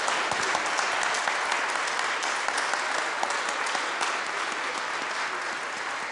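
Audience applauding, with one set of nearby hands clapping loudly at about four claps a second over the rest of the crowd. The applause gradually thins out in the second half.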